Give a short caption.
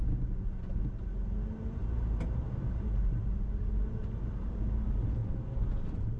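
Inside a moving MMI Urby LE CNG city bus: its Iveco 3-litre CNG engine runs under load with a heavy road rumble. The engine note rises and drops back several times as the bus pulls away and changes speed. A steady hiss of air draught runs underneath.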